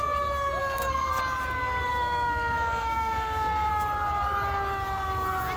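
A vehicle siren sounding one long wail whose pitch slowly falls, with short rising swoops over it and a steady deep rumble underneath.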